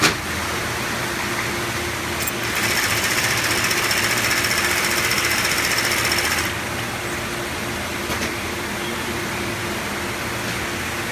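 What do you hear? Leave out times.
Steady factory machinery hum with a low drone.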